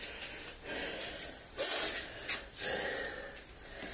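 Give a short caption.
A man breathing hard after burpees.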